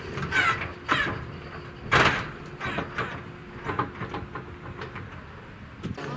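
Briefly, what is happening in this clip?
The Antonov An-2's nine-cylinder Shvetsov ASh-62 radial engine turning over slowly without catching, giving irregular coughs and pops as single cylinders fire.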